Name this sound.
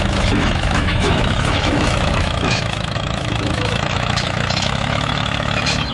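tractor motor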